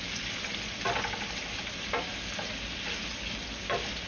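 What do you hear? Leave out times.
Onion strips sizzling as they sauté in hot beef grease from fried hamburger patties, a steady hiss. A few short scrapes of a utensil against the pan break in as the onions are stirred.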